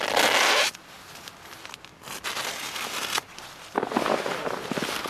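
A zipper pulled in one long stroke lasting about a second, followed by rustling and crackling with scattered clicks as camping gear is handled.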